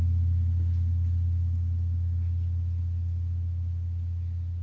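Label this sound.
gong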